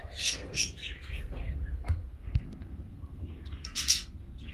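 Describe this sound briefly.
Budgerigars chirping.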